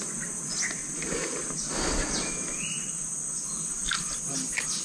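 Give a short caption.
Steady, high-pitched drone of a forest insect chorus, with a few scattered sharp clicks.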